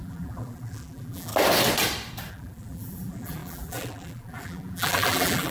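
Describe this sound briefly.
A large white sheet being handled by hand.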